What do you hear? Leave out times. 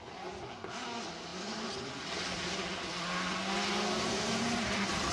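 Rally car engine at full throttle on a gravel stage, revs climbing and growing louder as the car approaches, over a steady hiss of tyres on loose gravel.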